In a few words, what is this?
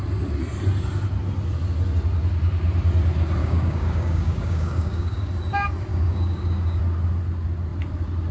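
traffic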